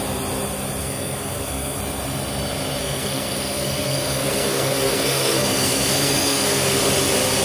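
Parrot AR.Drone 2.0 quadcopter's four electric rotors whining steadily as it hovers with a 200 g test weight slung under it. The whine grows louder from about halfway through as the drone comes closer.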